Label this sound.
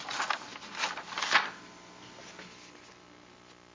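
rustling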